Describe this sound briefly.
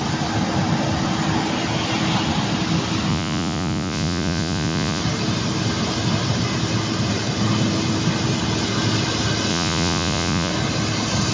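Claas combine harvester running steadily as it cuts standing wheat, a constant engine hum under a broad threshing noise.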